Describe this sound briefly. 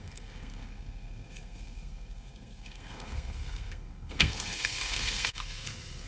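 Crepe cooking in a hot nonstick frying pan, sizzling faintly.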